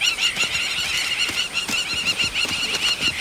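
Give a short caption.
A plover's shrill alarm calls, repeated rapidly and without a break, warning of a hunting cheetah.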